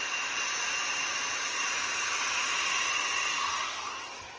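Handheld hair dryer blowing steadily, a loud even rush of air, then dying away near the end.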